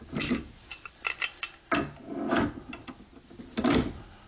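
Pipe wrench clinking and knocking against black iron gas pipe and a heavy brass valve fitting as it is turned and reset to tighten a threaded joint: a run of sharp metal clicks, the loudest knock near the end.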